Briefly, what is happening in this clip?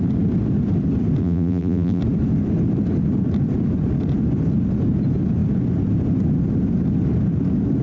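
Steady, deep rumble of engine and rolling noise inside the cabin of an Airbus A330-300 with Rolls-Royce Trent 700 engines, running on the ground toward takeoff.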